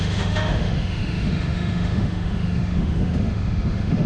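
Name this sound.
power drill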